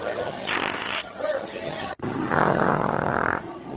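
Two farts: a short, buzzy one just under a second in, and a longer, lower one from about two and a half seconds in that lasts roughly a second, over crowd chatter.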